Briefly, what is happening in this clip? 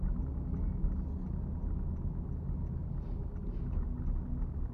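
Car driving, heard from inside the cabin: a steady low rumble of engine and road noise.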